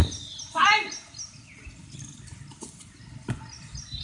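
A single heavy thud of a body landing in soft sand after a forward dive, followed about half a second later by a short cry from a person's voice.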